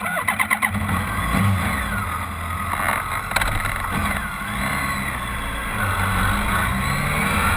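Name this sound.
motorcycle engine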